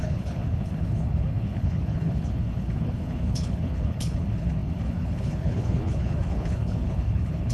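Electric train running at speed, heard from inside the passenger cabin as a steady low rumble, with a few short sharp clicks about three and a half seconds in and again near the end.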